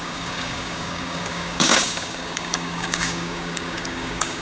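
Metal hand tools clinking as a long screwdriver is taken from a cluttered workbench: one sharp clack about two seconds in, then a few lighter clicks. A steady low hum runs underneath.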